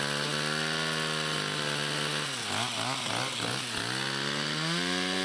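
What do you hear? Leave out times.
Two-stroke chainsaw sawing into thick ice, its engine revving up and down as the bar works through the cut.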